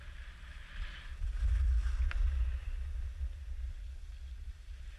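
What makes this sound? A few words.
wind, skis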